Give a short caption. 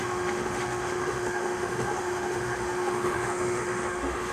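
KitchenAid Professional 6000 HD stand mixer running at a raised speed, its flat beater churning butter and powdered sugar into buttercream.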